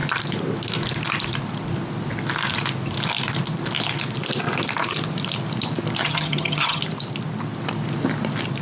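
Wooden fork stirring, twirling and lifting sauce-coated fettuccine in a skillet. It makes irregular wet, sticky squelching and crackling sounds.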